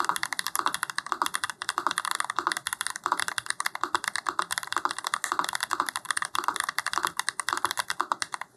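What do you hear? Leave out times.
Custom mechanical keyboard fitted with lubed Ashkeebs Amethyst tactile switches (long-pole POM stems), typed on fast and continuously.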